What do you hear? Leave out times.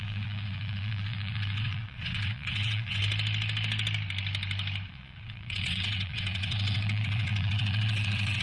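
Case crawler bulldozer's diesel engine running steadily.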